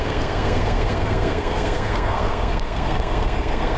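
Riding noise from a moving motorcycle on a wet road: a steady low rumble with wind rush on the microphone, and no clear changes in pace.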